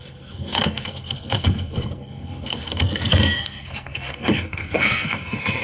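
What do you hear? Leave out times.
Hands feeding a thin camera cable along the car floor under the rear seat and plastic trim: rustling and scattered plastic clicks and knocks.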